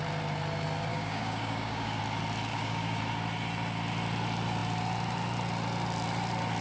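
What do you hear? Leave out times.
Small DC electric motor of a model tractor running steadily with a motor hum and whine.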